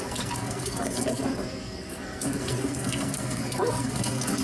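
Kitchen faucet running warm water into the sink, splashing over a toy doll held under the stream. The flow sound dips briefly about two seconds in, then carries on steadily.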